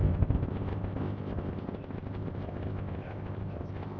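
Wind rushing over the microphone of a Harley-Davidson V-twin motorcycle riding at steady road speed, with the engine's low running underneath.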